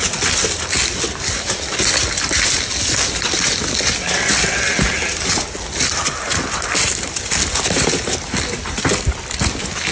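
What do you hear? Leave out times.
Footsteps crunching and crackling through dry fallen leaves at a walking pace.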